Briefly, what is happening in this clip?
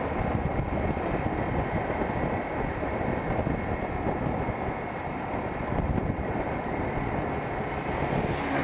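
A small street motorcycle riding through town with wind rushing over the handlebar-mounted microphone.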